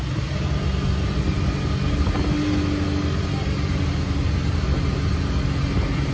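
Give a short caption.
Engine and drivetrain of a Wildcat XX side-by-side running steadily as it drives, heard from the passenger seat.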